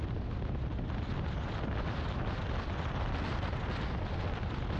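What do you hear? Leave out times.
Steady rush of road and wind noise from a car driving at highway speed, with wind buffeting the microphone.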